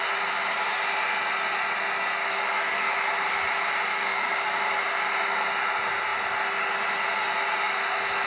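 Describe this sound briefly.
Electric heat gun running steadily: a constant rush of blown air with a faint steady whine in it, shrinking a plastic wrap onto a battery held over the nozzle.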